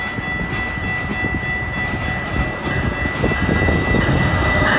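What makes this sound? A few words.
train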